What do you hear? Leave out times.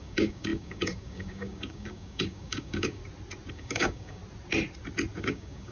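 Light metallic clicks and ticks from a pick and tension tool working the levers inside a Forge 5-lever British Standard mortice deadlock during picking: irregular faint clicks, a few louder ones, with no steady rhythm.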